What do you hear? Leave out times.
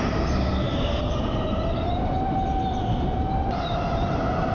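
Electric go-kart motor whining at speed, its pitch rising and falling as the kart speeds up and slows through the corners, over a low rumble.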